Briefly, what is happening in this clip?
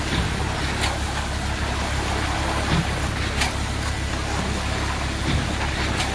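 Concrete boom pump truck running steadily while it pumps concrete out through its boom hose.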